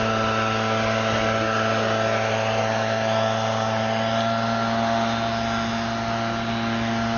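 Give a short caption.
A steady machine hum: a low drone with several fainter steady tones above it, unchanging throughout.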